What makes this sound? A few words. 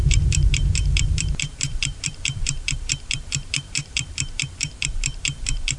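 ticking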